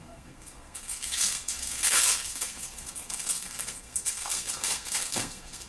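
Trading cards and their pack wrappers being handled: crisp rustling, crinkling and flicking in quick bursts, loudest about one and a half seconds in.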